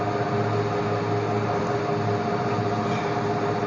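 A room cooling appliance, such as a fan or air-conditioning unit, running: a steady whooshing hum with a few steady tones in it.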